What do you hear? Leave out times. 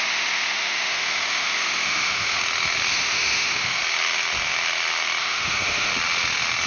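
DeWalt angle grinder running steadily while cutting through steel rebar.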